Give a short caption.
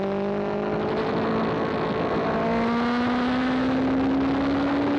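Sport motorcycle engine heard onboard at moderate track pace, its pitch rising and falling with the throttle over a steady wind rush.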